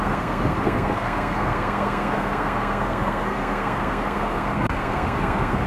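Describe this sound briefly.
A vehicle engine running steadily.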